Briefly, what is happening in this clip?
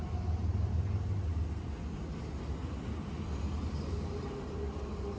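A diesel-hauled double-stack intermodal freight train passing.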